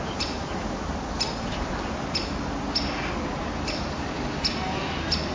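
Woodpecker giving short, sharp, high single calls, about six of them at irregular intervals of roughly a second.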